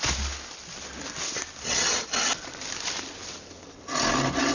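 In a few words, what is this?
hand saw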